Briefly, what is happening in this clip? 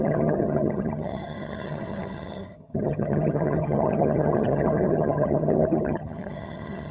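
Scuba diver breathing through a regulator underwater.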